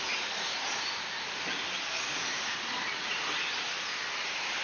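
A pack of electric 4WD short-course RC trucks racing on a dirt track. The sound is a steady hiss of tyres and drivetrains, with faint short whines from the motors rising and falling as the trucks speed up and brake.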